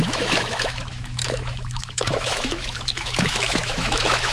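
Hooked redfish thrashing at the surface beside a kayak: a run of irregular splashes and sloshing water.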